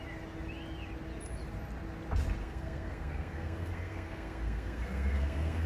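Outdoor ambience: a steady low rumble with a faint hum, a few faint high bird chirps, and one sharp knock about two and a half seconds in. The rumble swells near the end.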